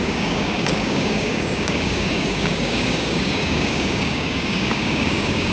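Steady outdoor background noise, an even low rumble and hiss with no distinct source, and two faint clicks about a second apart near the start. It cuts off abruptly at the end.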